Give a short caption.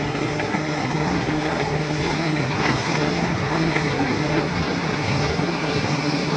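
Volvo 480 excavator's diesel engine running steadily while the machine works.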